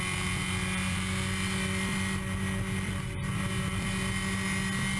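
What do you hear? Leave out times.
Spec Miata (Mazda MX-5) race car's four-cylinder engine under sustained throttle, heard through an onboard camera with wind and road noise, its pitch climbing slowly and steadily.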